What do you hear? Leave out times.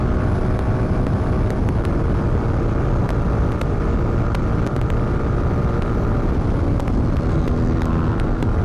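Royal Enfield Continental GT 650's parallel-twin engine accelerating through the gears.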